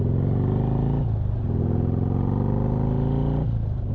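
Harley-Davidson Street Glide's V-twin engine pulling hard under acceleration, its pitch climbing. It drops back for an upshift about a second in and climbs again, with a second shift near the end.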